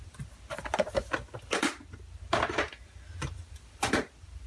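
Cardstock card pieces being set down and handled on a tabletop: a few separate light taps and paper clicks spread through the moment.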